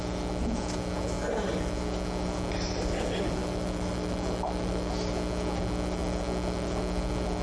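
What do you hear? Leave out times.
Steady electrical mains hum from the microphone and recording chain during a pause in speech.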